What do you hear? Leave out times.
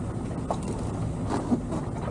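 Towboat's outboard engine running under way, with water rushing along the hulls of the two lashed-together boats. A couple of brief squeaks fall in pitch.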